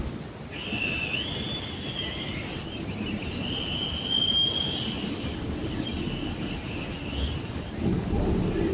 Sound effects > Objects / House appliances
Whistle from central heating radiator upper floor
Whistling sound of central heating radiator on the highest floor in the fall while opening the water with a key letting air out in the appartment building in Lithuania recorder with a mobile phone
autumn, boiling, city, Eastern, Europe, fall, fix, heating, high, house, household, industrial, khrushchevka, liquid, Lithuania, radiator, repair, season, steam, urban, water, whistle